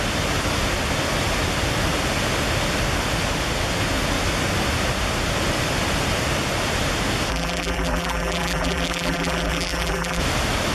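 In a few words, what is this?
river water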